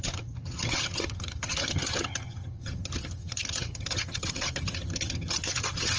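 Clear plastic packaging crinkling and rustling in irregular bursts as a pack of paper envelopes is handled, over a low steady hum.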